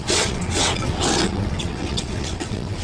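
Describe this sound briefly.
Close-up eating sounds: a man shoveling stew-soaked rice from a bowl with chopsticks.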